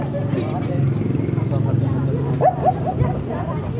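Background chatter of onlookers while a message is whispered ear to ear, with two short, sharp rising yelps in quick succession a little past the middle.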